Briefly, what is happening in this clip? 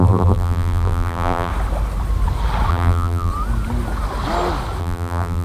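Wind buffeting the microphone, a steady low rumble.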